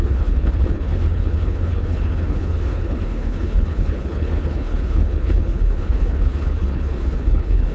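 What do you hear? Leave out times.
Inside a moving car.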